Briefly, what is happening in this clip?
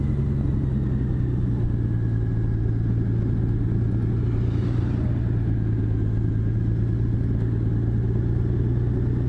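Large motorcycle's engine running steadily while riding.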